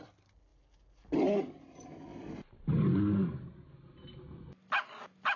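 A Rottweiler giving two loud, deep growling barks through a chain-link fence at a Vizsla puppy that has come too close, then two short sharp barks near the end.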